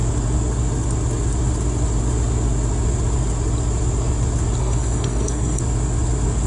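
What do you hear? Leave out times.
A steady low hum with a thin high whine above it, and a few faint metal clicks as a Torx bit socket is turned by hand on the shifter retainer's loosened screws.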